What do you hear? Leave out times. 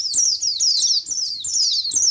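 A large flock of white-eyes (pleci) twittering all at once.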